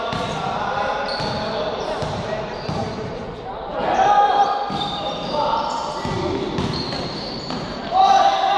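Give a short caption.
Basketball being dribbled on a gym court, with players' voices calling out and echoing in a large hall.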